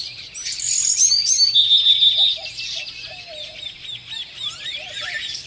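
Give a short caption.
Morning chorus of wild songbirds: many overlapping chirps and songs.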